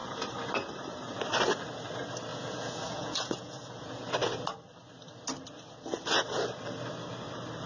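A series of sharp metallic clinks and short scrapes, about eight of them at irregular intervals, from tools and bolts being handled while a hydronic heating circulator pump is taken apart.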